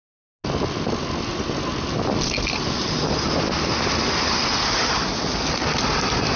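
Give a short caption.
Wind buffeting the microphone of a camera on a moving bicycle.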